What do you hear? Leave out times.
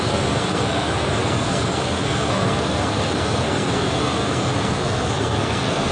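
Steady jet turbine noise from a C-17 Globemaster III on the ramp.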